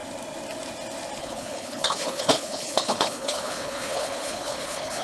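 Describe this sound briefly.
Stir-frying in a large steel wok over a gas burner: the food sizzles steadily while a metal ladle and spatula scrape and clank against the wok.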